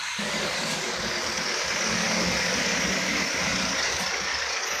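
Light truck's diesel engine running under load as it climbs past close by, with tyre noise. It is loudest about halfway through.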